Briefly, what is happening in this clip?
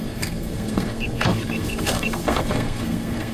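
Electric trolling motor humming steadily under the boat's sounds, with several sharp knocks.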